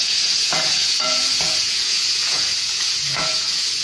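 Sliced onions and chillies sizzling in a non-stick kadai while a spatula stirs them, scraping and knocking against the pan several times. The sharpest knock comes about a second in.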